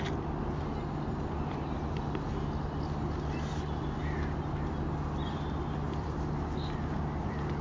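Outdoor pond-side ambience: a steady low hum with a few short, high bird chirps scattered through it and a couple of faint clicks, one near the end.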